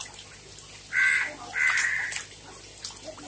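A bird calls twice in harsh calls, the second a little longer, about a second and one and a half seconds in. Underneath, faint splashing and dripping of water in an aerated fish tank.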